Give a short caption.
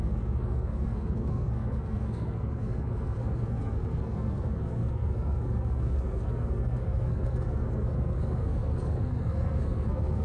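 Car driving along a road.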